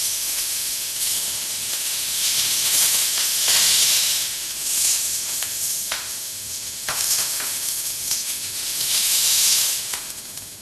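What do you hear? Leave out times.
Hot grilled salmon steaks sizzling as they are laid with a metal spatula into a stainless steel roasting tray, the hiss swelling and easing, with a few sharp clinks of the spatula against the tray.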